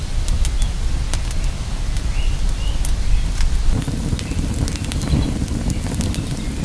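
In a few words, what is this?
campfire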